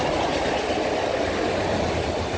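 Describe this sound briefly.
Freight train of open coal wagons hauled by an ET22 electric locomotive rolling past, its wheels and wagons giving a steady rail rumble.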